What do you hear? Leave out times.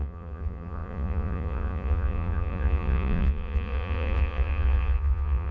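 Small electric motor of a self-propelled LGB garden-railway wagon running, its whine gliding up and down in pitch as the speed changes, over a loud rumble from the wheels on the track.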